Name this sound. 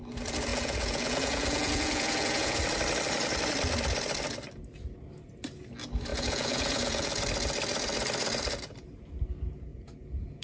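sewing machine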